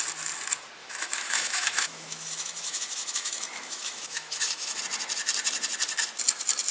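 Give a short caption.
A small stiff brush scrubbing the dirt-caked underside of a die-cast BMW Z4 model car in rapid scratchy strokes, loosening caked grime.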